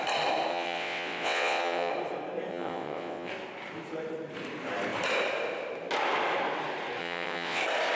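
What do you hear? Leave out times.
Indistinct voices echoing in a large sports hall, with a few sharp knocks as curling stocks (Eisstöcke) are thrown and strike other stocks on the lanes.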